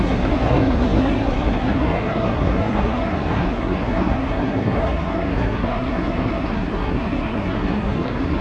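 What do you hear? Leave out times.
JR East E4 series 'Max' double-decker Shinkansen running away down the line, its rumble slowly fading as it recedes.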